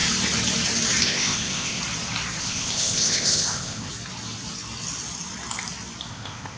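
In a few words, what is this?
water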